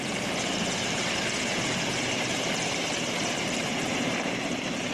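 Mi-17-type twin-engine military transport helicopter flying low on its approach to land, its rotors and turbines giving a loud, steady noise with a rapid beat from the blades.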